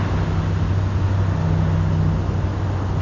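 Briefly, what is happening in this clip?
Atlantic Ocean surf breaking on a beach: waves wash in as swells of rushing noise that rise and fall.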